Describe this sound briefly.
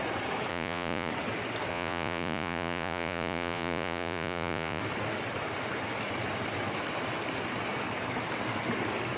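Small creek waterfall pouring over a fallen log into a shallow pool: a steady, unbroken rush of falling water.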